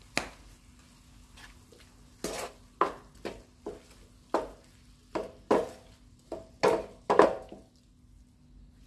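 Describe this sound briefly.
A utensil knocking and scraping against a nonstick frying pan while diced tomatoes and onions are stirred.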